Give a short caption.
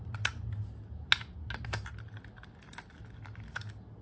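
Irregular light clicks and taps of a plastic laser mouse shell being handled and screwed shut with a small screwdriver.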